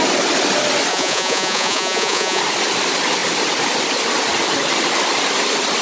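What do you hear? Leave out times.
Steady rush of splashing water from an indoor pool's water-play features, buckets and spouts pouring water into the pool, with the hot tub's jets churning.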